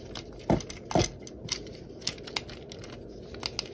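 Clicks and snaps of plastic parts on a Power of the Primes Moonracer Transformers figure being moved by hand into its combiner arm mode. Two sharper clicks come about half a second in, followed by a few lighter ticks.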